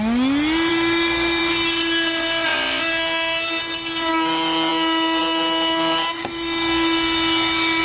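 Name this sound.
oscillating tool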